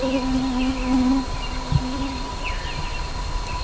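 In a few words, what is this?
insect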